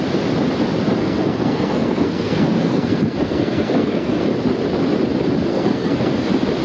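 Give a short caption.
Storm waves breaking and washing up a beach in a loud, continuous rush of surf, with wind buffeting the microphone.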